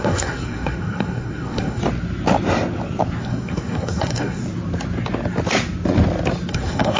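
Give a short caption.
Hands opening a toy train's cardboard and plastic packaging.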